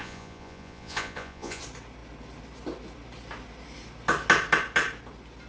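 Wooden spoon stirring cake batter in a stainless steel mixing bowl, with scattered scrapes and knocks against the bowl. A quick run of four louder knocks comes a little past halfway.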